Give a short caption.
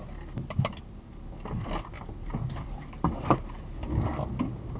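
Engine and road rumble heard inside a moving car, with scattered short knocks and rattles.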